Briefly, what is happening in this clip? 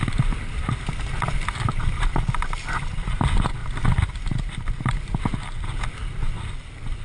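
Mountain bike riding fast over a dirt trail: a steady low rumble from the tyres and wind, with frequent small rattles and knocks as the bike goes over bumps.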